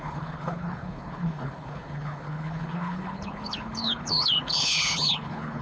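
A bird calling: several quick sliding whistles, then one short harsh buzzy note, in the second half. Under it runs a low steady drone that slowly rises and falls in pitch.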